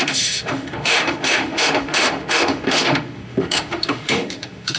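Hand socket ratchet clicking in runs of quick, even clicks with short pauses, as a bolt is turned on the driveshaft's center support bracket.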